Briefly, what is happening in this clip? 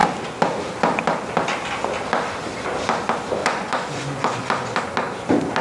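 Writing on a board.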